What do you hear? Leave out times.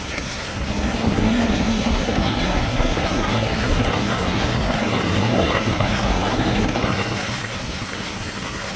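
A car driving through a street flooded with water and hail slush, with a steady rush of water and an engine hum.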